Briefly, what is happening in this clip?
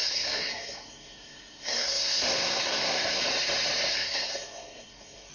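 Elephants drinking at a water pipe.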